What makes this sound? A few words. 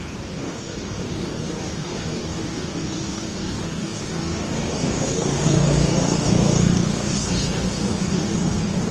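traffic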